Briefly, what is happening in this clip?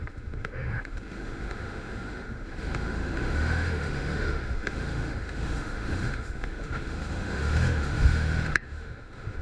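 Yamaha ATV engine running at low speed, the revs rising and falling, as the machine pushes through dense brush.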